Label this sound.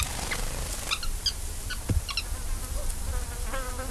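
birds and fly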